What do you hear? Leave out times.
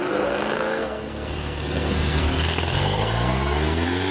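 Ford Mustang GT's V8 exhaust: a steady low idle.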